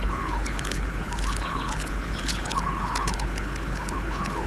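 Thin paper pages of a manual being leafed through, a soft rustle with light ticks, while a bird calls again and again in short repeated notes.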